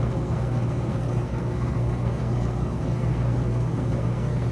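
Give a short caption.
Aquarium filter running: a steady low hum with a faint wash of moving water.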